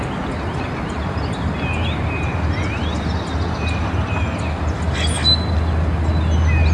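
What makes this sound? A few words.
songbird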